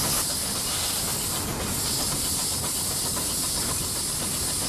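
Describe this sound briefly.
Steam locomotive D 16 'Kiwi' moving slowly past, with a loud, steady hiss of steam blowing out around its cylinders.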